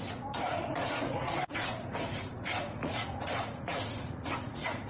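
Wooden spatula scraping and stirring semolina as it roasts in a non-stick frying pan, in quick repeated strokes, about two a second.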